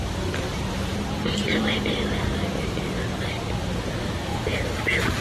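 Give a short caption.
Soft whispering.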